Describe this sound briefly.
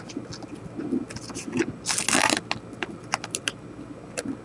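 A soft plastic card sleeve crinkling and a cardboard trading card ticking against it as the card is worked into a tight sleeve. It comes as scattered light clicks and short rustles.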